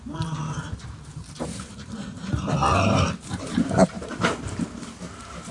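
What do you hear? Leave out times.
Several piglets grunting.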